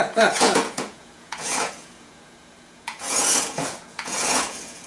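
Small battery-powered RC stunt car scraping and clattering on a tabletop in short bursts of about a second, as it spins and tips over on the table. A man chuckles briefly at the start.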